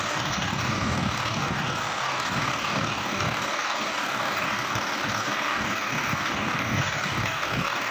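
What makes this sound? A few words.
tractor engine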